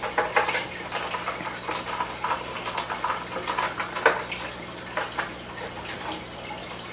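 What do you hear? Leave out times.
Small screwdriver driving the cover screws back into an NVR security-recorder case.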